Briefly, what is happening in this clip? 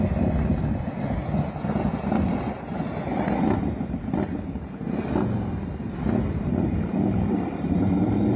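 Two Harley-Davidson V-twin bagger motorcycles running side by side, revved in uneven blips.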